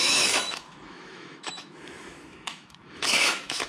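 Cordless drill with a Helicoil kit drill bit boring out a damaged bolt hole in a Suzuki DR-Z400's taillight mount, run in short, gentle bursts so the bit doesn't wander into an off-centre hole beside it. One burst of drilling stops just under a second in, a few clicks follow, then a second short burst about three seconds in.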